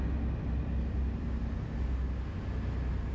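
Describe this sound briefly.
Large fishing party boat's engines running steadily under way, a constant low drone, with wind and the rush of the churning wake.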